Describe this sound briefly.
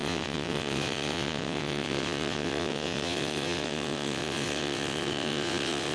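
Double-stack intermodal container train rolling past, with the loud, steady noise of its well cars' steel wheels on the rail and occasional sharp clicks.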